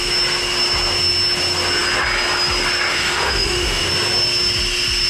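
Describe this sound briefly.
Electric car-drying blower running: a steady high whine over rushing air as it blows water off the car.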